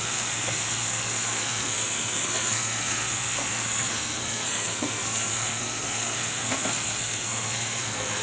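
Tofu sizzling in a thick masala in a nonstick frying pan, a steady hiss, while a wooden spatula stirs it, with a few faint scrapes and taps against the pan.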